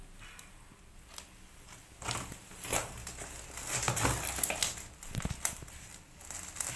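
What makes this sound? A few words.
cardboard box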